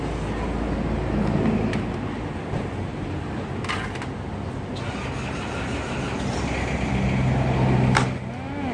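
Motor vehicle engine running close by, a low hum that grows louder and then drops off sharply about eight seconds in. A couple of sharp knocks come about three and a half seconds in and as it drops off.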